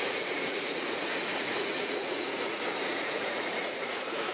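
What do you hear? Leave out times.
Slovenian Railways class 363 electric locomotive hauling a freight train past at close range.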